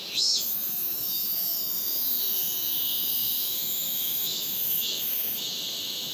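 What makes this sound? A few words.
buzzing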